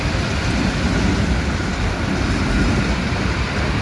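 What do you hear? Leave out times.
Tram running along the track, a steady low rumble.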